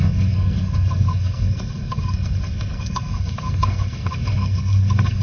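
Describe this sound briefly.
Light, irregular metallic clicks and taps as a belt-tensioner bolt is lined up and threaded in by hand, over a steady low background hum.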